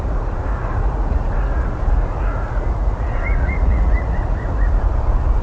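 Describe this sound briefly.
Outdoor ambience of a steady low wind rumble, with distant birds calling.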